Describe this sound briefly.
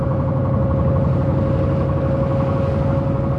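Wooden fishing boat's engine running steadily under way: a fast, even low throb with a steady whine above it.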